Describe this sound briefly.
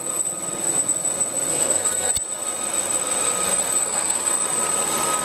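Army Air Corps Gazelle helicopter climbing away after take-off.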